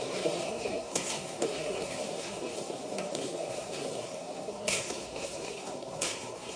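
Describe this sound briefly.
Beaten eggs sizzling in hot oil in a metal wok.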